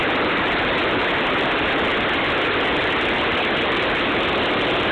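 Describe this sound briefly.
Motorcycle engine running loud and steady during a wheelie stunt, heavily distorted on the microphone, with wind buffeting it.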